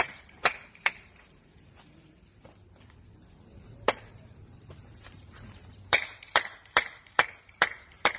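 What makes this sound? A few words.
knocking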